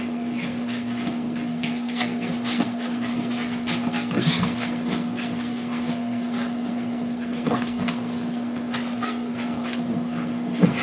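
Silky terriers play-wrestling: quick, irregular panting and scuffling, over a steady low hum.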